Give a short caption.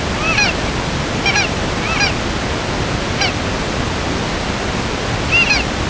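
Geese honking.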